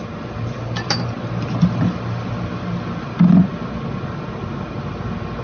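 Handling noises of a plastic grid mounting board on a plastic bucket: a few light clicks, then a short dull knock a little past the middle as the board with its moss mound is shifted.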